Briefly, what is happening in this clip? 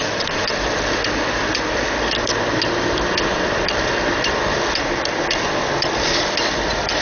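Hermle Westminster pendulum wall clock's mechanical movement ticking steadily.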